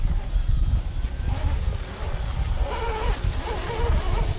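Axial SCX10 RC crawler climbing a sandy rut, its electric motor and gears whining faintly with a thin steady high tone, under a low rumble of wind on the microphone.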